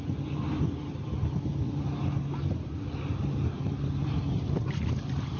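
Steady low motor-like hum under a rumble of wind on the microphone.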